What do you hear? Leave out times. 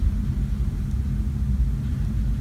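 A steady low background hum with no distinct events.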